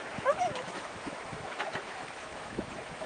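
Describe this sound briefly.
Steady rush of wind and water on a sailing yacht under sail: wind over the microphone and water moving along the hull.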